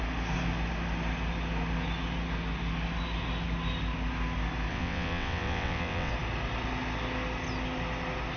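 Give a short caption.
Diesel engine of a long-reach amphibious excavator running steadily as it swings its boom and digs river mud, a low engine hum whose note shifts a few times as the hydraulics take load.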